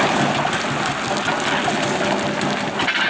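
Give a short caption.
Steam traction engine on the move at walking pace over gravel, heard as a steady rushing, crackling noise with a low hum.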